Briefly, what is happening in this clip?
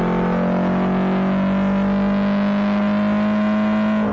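Lancia Fulvia's narrow-angle V4 engine heard onboard under hard acceleration.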